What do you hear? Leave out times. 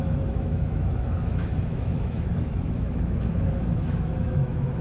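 MARTA rapid-transit railcar running, heard from inside the passenger cabin.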